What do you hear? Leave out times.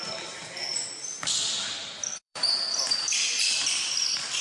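Basketball being dribbled and bounced on a hardwood gym floor, with sneakers squeaking and players shouting, echoing in a large hall.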